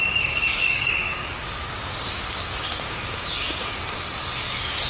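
Songbirds calling in the dawn chorus: a thin high whistled note held for about a second and a half at the start, then a few short falling chirps near the middle, over a faint steady background hiss.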